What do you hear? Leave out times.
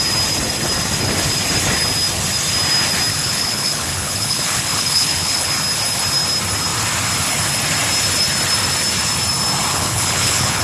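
Erickson S-64 Air-Crane heavy-lift helicopter running with its rotors turning: a steady high-pitched turbine whine from its twin turboshaft engines over the rush and rumble of the rotors.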